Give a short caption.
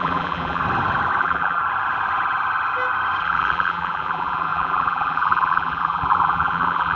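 Police patrol car sirens sounding without a break, with street traffic and engine noise underneath.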